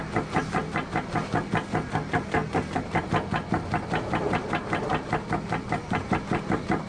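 Motor-driven flywheel press pounding a piece of grilled dried squid flat: a fast, even train of hammer strokes, about five a second, over the steady hum of its electric motor.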